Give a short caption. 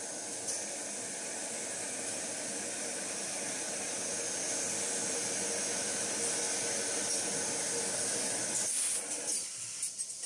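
Tissue-roll film-wrapping machine running: a steady mechanical drone with a hum and a thin high whine.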